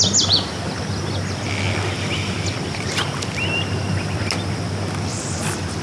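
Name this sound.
bird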